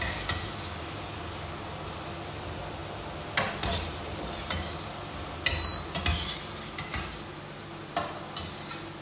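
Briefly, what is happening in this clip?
Slotted stainless-steel skimmer knocking and scraping against a steel pot and a steel bowl while blanched potato sticks are scooped from the water, about nine or ten irregular clinks. A steady low hum runs underneath.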